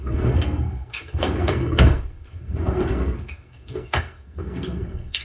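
Rummaging in a bathroom cabinet: rustling and things knocking about, with a sharp knock about two seconds in and another about four seconds in.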